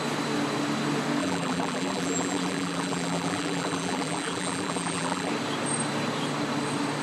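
Steady hum and running noise of a Bombardier rubber-tyred Wenhu line metro train rolling slowly along the depot guideway, a low even drone with no sudden sounds.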